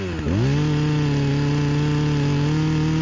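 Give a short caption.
A Poulan chainsaw's small two-stroke engine runs off choke and warms up just after a cold start on a newly fitted carburetor.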